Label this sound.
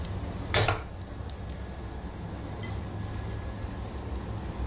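kitchenware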